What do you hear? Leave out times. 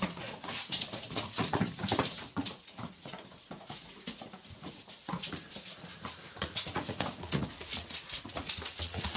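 A litter of six-week-old puppies playing rough and tugging at a toy. Puppy whines and yaps come over a busy, irregular run of clicks and scuffles.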